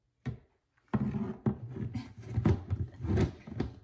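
Screw-on plastic lid being twisted shut on a large plastic pet-food container: a single click, then a run of irregular plastic scraping and knocking strokes starting about a second in.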